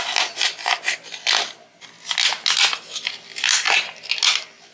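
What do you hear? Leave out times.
A plastic eye-mask pouch crinkling in the hands and being cut open with scissors, in short crackly bursts with brief pauses between.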